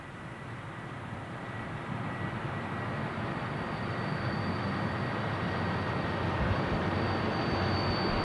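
Diesel-hauled passenger train rolling into a station past the camera: a steady rumble of engine and wheels on rails that grows fuller as the train passes. A thin high steady tone joins about a third of the way in.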